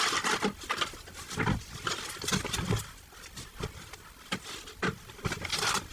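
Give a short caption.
Household objects handled and set down during kitchen chores: irregular clicks, knocks and brief scraping or wiping sounds from dishes, plastic containers and a pan lid.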